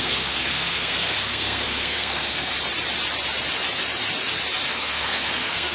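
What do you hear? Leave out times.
Floodwater running, a steady rushing noise.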